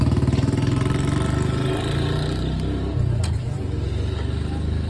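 A vehicle engine running close by, its pulsing beat fading over the first second or two and leaving a steady low street hum.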